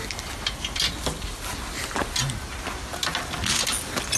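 A few separate faint metallic clicks and clinks as the chain and metal harness fittings on a horse cart's drawbar are handled.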